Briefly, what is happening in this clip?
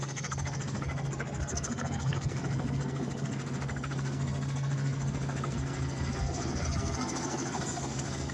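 Helicopter in flight heard from inside the cabin: steady engine and rotor noise, with a low pulsing beat underneath from the rotor blades.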